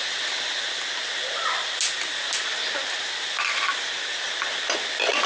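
Light metallic clicks and taps from the aluminium lid of a Vietnamese phin coffee filter being handled and set on top of the filter: a few sharp ticks spread over the seconds, the loudest about five seconds in.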